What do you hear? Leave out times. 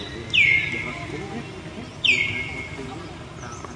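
A bird calling over and over.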